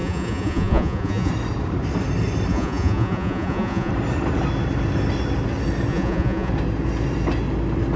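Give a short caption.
Train running on the line.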